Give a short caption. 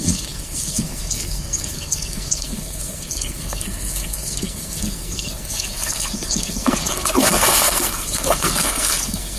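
A hooked fish splashing at the water's surface as it is played on a line, in three bursts of splashing.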